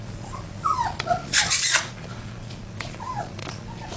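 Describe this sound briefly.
A litter of puppies about four weeks old whining and whimpering in short high-pitched cries.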